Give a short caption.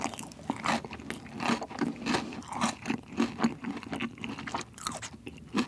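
Close-miked biting and chewing of a thick cream-filled pineapple macaron (ttungcaron), with a run of irregular crisp crunches from the shell and the crunchy bits in the filling.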